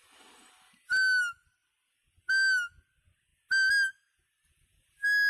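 Homemade bamboo barking-deer (muntjac) fawn call blown four times: short, high, whistle-like bleats, the first three dipping slightly in pitch at their ends, the last one longer and level. The tone is not yet right; the maker judges the bamboo still needs thinning.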